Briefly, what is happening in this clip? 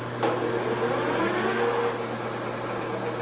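A 1966 LeBlond tool-and-die maker's lathe running under power, with a steady motor and gear hum and several steady tones.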